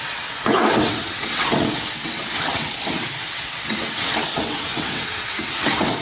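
Parboiled new potatoes being stir-fried in sizzling spice paste in a metal kadai, a spatula scraping and turning them about once a second over a steady sizzle of hot oil: the kosha stage of frying the potatoes with the masala for aloo dum.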